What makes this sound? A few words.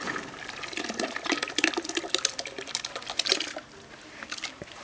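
liquid pouring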